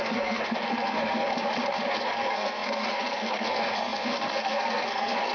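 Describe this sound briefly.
Spartan drum drain-cleaning machine running, its motor and spinning spiral cable in the floor drain making a steady mechanical whir.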